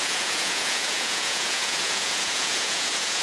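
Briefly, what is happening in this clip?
Waterfall and its stream rushing, a steady wash of water noise.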